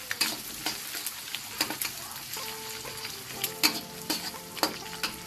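Egg frying in hot oil in a black wok, sizzling while a metal spatula scrapes and knocks against the pan again and again as it is stirred and broken up.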